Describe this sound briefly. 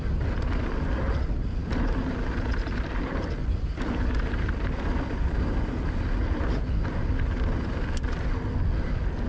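Mountain bike riding fast down a gravel trail: steady wind rush on the microphone with the knobby tyres rolling and crunching over loose dirt and stones.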